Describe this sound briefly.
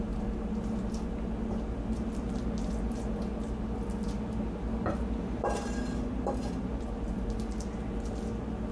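A wooden spatula scraping and tapping against a metal frying pan as kimchi fried rice is scooped out onto a plate.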